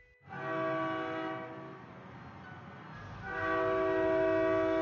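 Train horn sounding two blasts, a chord of several steady tones: one about a second and a half long starting about half a second in, then a longer, louder one from about three and a half seconds that is still sounding at the end. The low rumble of the moving train runs beneath.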